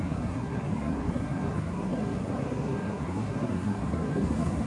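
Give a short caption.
Steady road and engine noise inside the cabin of a moving car.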